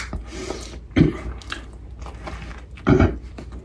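A person chewing and biting food close to the microphone, with small wet clicks throughout and two louder bites, about a second in and about three seconds in.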